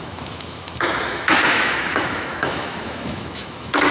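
A table tennis ball bouncing on a hard surface before a serve: five sharp ticks roughly half a second apart, each with a short ring.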